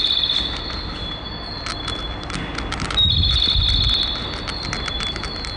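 Recorded bird chirps from a Japanese station's guidance speaker: a high, rapidly pulsed trill about a second long, heard at the start and again about three seconds in. This kind of recorded birdsong marks a stairway for visually impaired passengers.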